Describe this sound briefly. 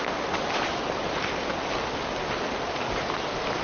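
Footsteps of a person walking through forest undergrowth.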